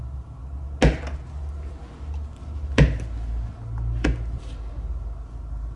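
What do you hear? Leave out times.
Metal palette knife cutting through a block of frozen acrylic paint and knocking down onto the hard surface beneath.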